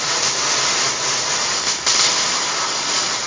The use of the welding wand being used solo.